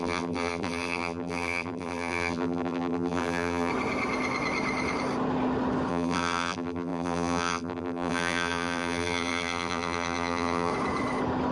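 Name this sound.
wood lathe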